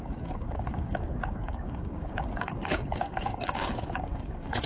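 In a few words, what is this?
camera rattle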